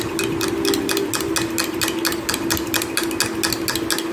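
Spoon beating thick yogurt fast in a glass mug, clinking against the glass in an even rhythm of about six or seven strokes a second, over a steady low hum.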